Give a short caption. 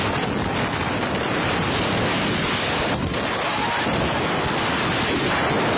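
Storm-force wind with driving rain, the wind blasting straight into the phone's microphone in a loud, steady rush of noise.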